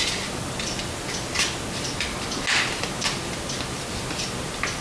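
A sheet of paper being folded and pressed flat by hand on a wooden table: a few faint, scattered crinkles and taps, the sharpest about halfway through.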